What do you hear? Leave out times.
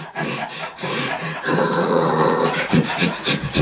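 A person imitating a dog's panting for a dog puppet.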